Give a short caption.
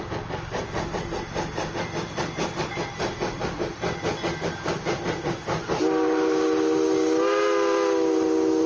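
Jeddo Coal No. 85, a saddle-tank steam locomotive, chuffing rhythmically as it approaches, growing steadily louder.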